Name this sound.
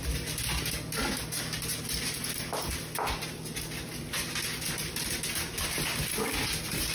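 dogs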